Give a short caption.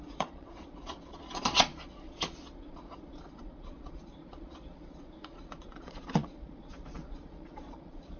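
Scattered clicks, taps and light scrapes of small paperboard boxes being folded and set down inside a larger cardboard box, over a faint steady hum.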